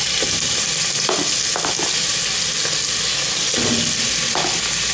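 Chicken wing drumettes sizzling as they fry in hot oil in a pot, a steady hiss. A metal spoon knocks sharply about five times as pieces are dropped in one by one.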